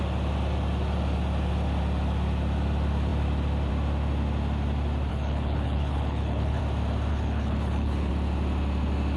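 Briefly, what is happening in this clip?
Avant 760 compact loader's diesel engine running steadily at idle. Its low note shifts slightly a few times.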